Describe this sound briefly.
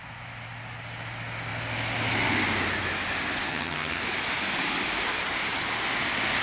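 Running noise of a moving passenger train.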